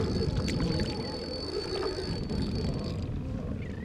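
Kayak paddle strokes splashing in shallow water, under a choppy low rumble of wind against the microphone. A faint steady high whine stops about three seconds in.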